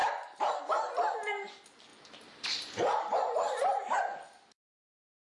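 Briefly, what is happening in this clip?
A dog barking and yipping in quick bursts.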